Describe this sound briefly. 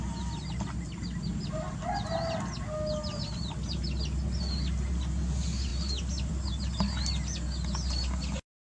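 Puppies lapping and chewing wet rice from a plastic bowl, many small wet clicks, with chickens clucking nearby over a steady low hum.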